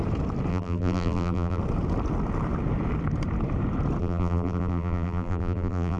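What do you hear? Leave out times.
Mountain bike being ridden over rough trail: tyres rolling and rattling over the ground, with wind rumbling on the microphone.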